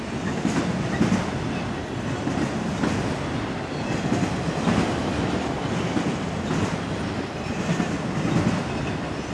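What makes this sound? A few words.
freight train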